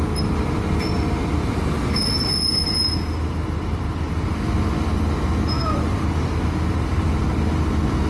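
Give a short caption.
Heavy diesel engines of SANY hydraulic excavators running steadily under load as they lift and push a wooden cabin.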